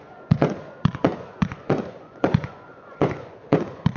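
Aerial fireworks going off in quick succession: a string of sharp bangs, two or three a second, each with a short echo after it.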